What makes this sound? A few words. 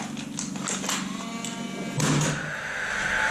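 nailer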